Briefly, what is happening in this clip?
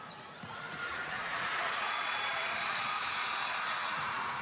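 Gymnasium basketball game: crowd noise and voices, with sneakers squeaking on the hardwood court and a ball bouncing.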